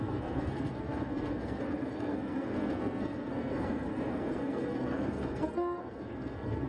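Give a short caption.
Vintage vicinal tram 9994 running along street track, a steady rumble of motor and wheels on rails heard from inside the cab.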